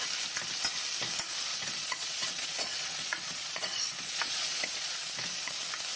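Chopped onion, green chillies and curry leaves sizzling in hot oil for a tadka (tempering), with a metal spoon stirring and scraping against the pan in frequent short clicks.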